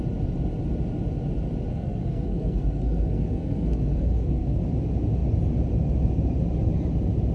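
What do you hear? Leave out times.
Airbus A321 cabin noise on the descent to landing: a steady low rumble of the engines and rushing air, picked up through the cabin window.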